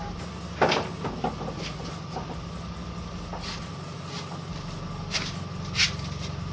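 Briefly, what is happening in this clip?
Scattered metallic clicks and knocks of hand work on the underside of a car.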